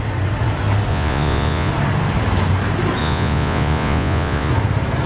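Steady road-traffic noise with a low engine hum, and faint voices in the background.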